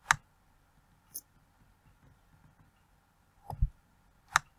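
Laptop touchpad left-click button clicking a few times, as separate sharp clicks with long gaps between them. One of the clicks comes with a low knock.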